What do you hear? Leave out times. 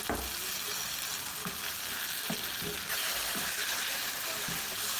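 Mashed roasted eggplant sizzling in a wok of tomato-onion masala as it is stirred with a spatula, with a steady frying hiss.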